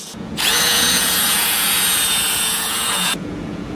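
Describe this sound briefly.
MIG welding on steel body mounts: a few short tack-weld bursts.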